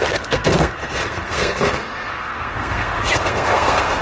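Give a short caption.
A cardboard shipping box being cut open with a utility knife and its flaps pulled apart: irregular scraping, tearing and rustling of cardboard, with sharp knocks and clicks throughout.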